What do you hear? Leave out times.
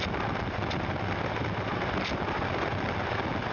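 Turbine-powered unlimited hydroplane running at racing speed, heard from an onboard camera: a loud, steady rush of engine noise, wind buffeting the microphone and hissing spray, with no change in pitch.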